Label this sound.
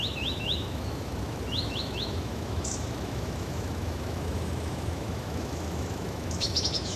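bird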